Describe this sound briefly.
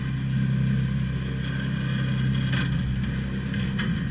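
Supersplit kinetic log splitter's small gas engine running steadily, with sharp cracks and clacks at intervals as logs are split and the pieces drop.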